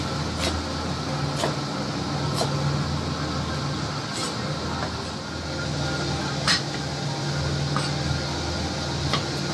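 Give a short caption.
Chinese cleaver chopping red onion and garlic on a wooden cutting board.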